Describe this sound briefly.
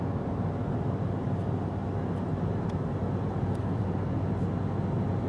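Steady road and engine noise heard inside a car's cabin while it drives along a highway.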